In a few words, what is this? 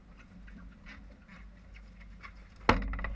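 knock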